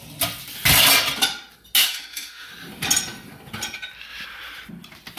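Plastic containers, lids and pans clattering in a Bosch dishwasher's wire upper rack as the rack is pushed back in, with a sharp clack about one and a half seconds in. The dishwasher door shuts at the very end.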